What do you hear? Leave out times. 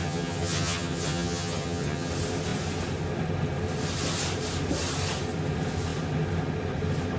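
Steady hiss and hum of a gas stove burner under a steaming pot of miso soup.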